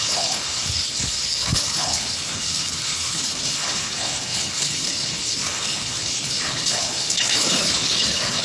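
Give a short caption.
Coconut milk heating in a wide metal wok over a wood fire, giving a faint steady sizzle.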